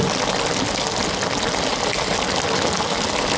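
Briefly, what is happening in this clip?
Spicy stir-fried pork and kimchi stew sizzling on the heat, with the occasional sharp clack of a utensil.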